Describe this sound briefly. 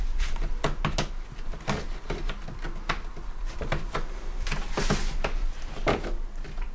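Cat's claws scratching at a carpeted cat tree: an irregular run of short rasping strokes and light knocks.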